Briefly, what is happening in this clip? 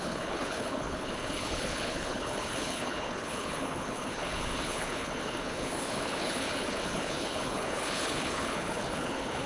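Jet airliner engine noise from a Boeing 737-800's CFM56-7B turbofans as it lands and rolls out along the runway: a steady rushing noise with faint steady high whine tones.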